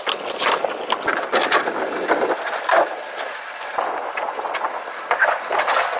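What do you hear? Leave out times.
Scattered light clicks and taps of hand-tool work.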